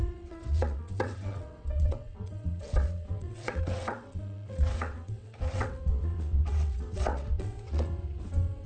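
Chef's knife chopping a red onion on a wooden cutting board: a run of sharp knife strokes, roughly one or two a second, unevenly spaced.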